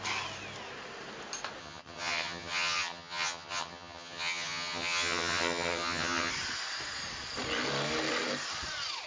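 Electric drill driving screws into a washing machine's moulded plastic base, the motor running in two spells of a few seconds each in the second half. Before it come knocks and clatter of the plastic base being handled.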